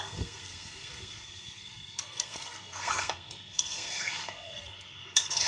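A metal spoon stirring potato and drumstick curry in a pan, just after water has been added for the gravy: a sharp clink of spoon on pan near the start, then scraping strokes against the pan's side.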